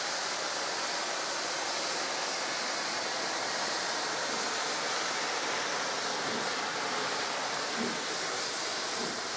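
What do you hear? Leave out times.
Steady, loud hiss of steam escaping from LMS Princess Coronation Class Pacific 46233 Duchess of Sutherland, blowing out low around its cylinders and driving wheels.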